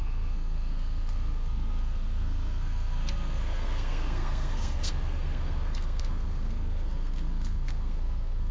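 Car engine running with a steady low rumble, and a few scattered crunches of bites into crispy, freshly fried chicken-leg skin.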